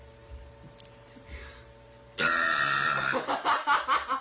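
A person's voice: a sudden loud throaty sound starting about halfway through, followed by a run of short choppy vocal sounds.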